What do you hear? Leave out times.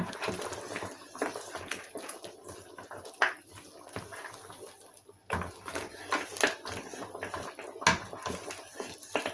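Pot of assorted meat boiling in water, stirred with a wooden spoon, with irregular clicks and knocks from the spoon and pot.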